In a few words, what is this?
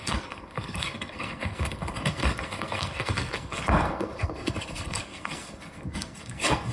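dog chewing cardboard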